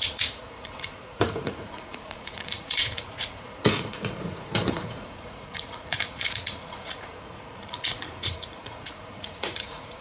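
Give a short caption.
Plastic Lego bricks clicking and snapping as they are pressed together and handled. The clicks come irregularly.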